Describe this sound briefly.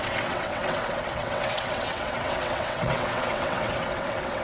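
Malatang sauce and broth in an electric multicooker pot: liquid pouring and bubbling.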